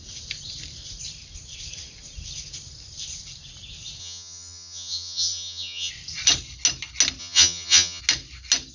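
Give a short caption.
Birds chirping in the background.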